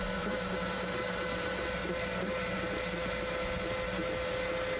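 An engine running steadily at a constant pitch.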